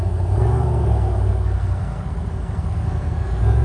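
Lifted off-road Jeep's engine running at low speed as it rolls past on sand, a steady low rumble that swells slightly twice.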